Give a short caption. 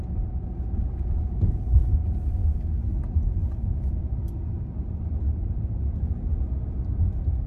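A car driving along a road.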